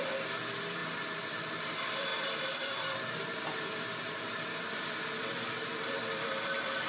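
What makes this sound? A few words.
woodworking tool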